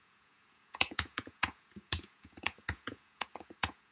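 Typing on a computer keyboard: a quick run of about fifteen key clicks, starting about a second in.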